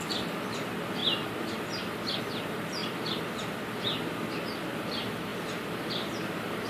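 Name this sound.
chirping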